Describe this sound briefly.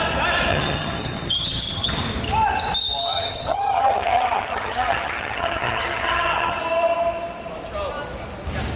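Basketball game play in a large echoing sports hall: the ball bouncing on a hardwood court, short shoe squeaks, and players' voices calling out.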